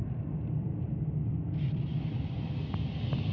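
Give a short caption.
Jet airliner cabin noise on the ground.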